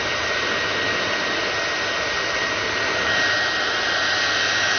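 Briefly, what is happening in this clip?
Handheld hair dryer blowing steadily.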